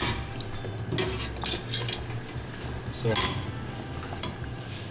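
Metal ladle clinking and scraping against a stainless-steel pot while stirring soup, with a few sharp knocks, the loudest right at the start and about three and a half seconds in.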